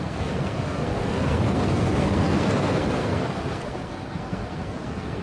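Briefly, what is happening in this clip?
Ocean surf.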